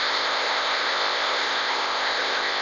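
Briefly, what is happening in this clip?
Small woodland brook cascading down rock ledges.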